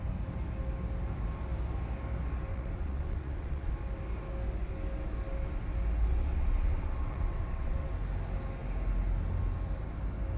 Beitou - Beside the road
Beside the road, Environmental Noise, Sony PCM D50 + Soundman OKM II